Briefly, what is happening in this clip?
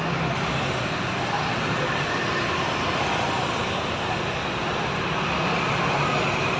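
Steady street traffic noise from motorbikes and scooters passing.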